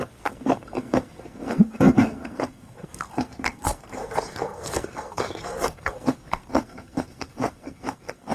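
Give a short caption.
Close-miked eating of Chungmu gimbap and spicy squid.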